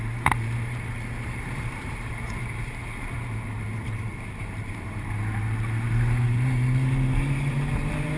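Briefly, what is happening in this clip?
Audi RS4's 4.2-litre V8 heard from inside the cabin while lapping a track. It runs steadily.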